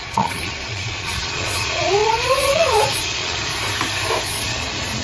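Water sizzling in a hot non-stick frying pan of frying food, just after a splash of water has gone in. A short rising cry, like a cat's meow, about two seconds in, and a light tap near the start.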